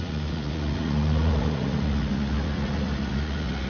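3.6-litre Pentastar V6 of a Ram 1500 pickup idling steadily, its hum shifting slightly about a second in. The commanded grille shutters are not moving, so no shutter motor is heard.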